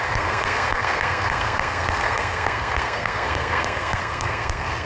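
A congregation applauding, with one person's clapping standing out close by as sharp, even claps about three a second. The applause thins out near the end.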